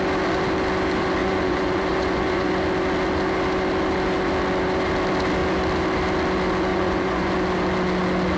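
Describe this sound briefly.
Motorcycle engine running at a steady motorway cruising speed over wind and road noise.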